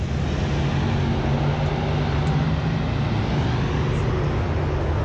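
A car engine running at low revs, its hum a little stronger in the middle, over a steady outdoor hiss.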